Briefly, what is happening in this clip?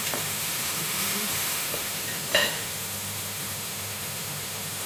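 Chopped onion sizzling in hot oil in an aluminium pan, stirred with a wooden spatula. The spatula scrapes and knocks against the pan now and then.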